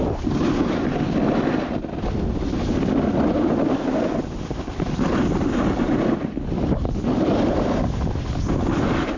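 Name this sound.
wind noise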